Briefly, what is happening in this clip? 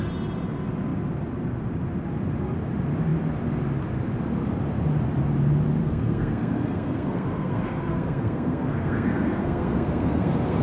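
City street traffic noise: a continuous rush of passing cars and engines from fairly heavy traffic.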